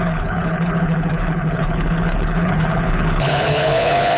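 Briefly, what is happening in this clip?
Homemade off-road buggy's engine running as it drives along a dirt track, its pitch rising and falling gently with the throttle.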